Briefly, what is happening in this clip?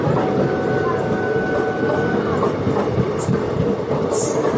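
Moving express train's coach wheels running on the rails, a steady rumble.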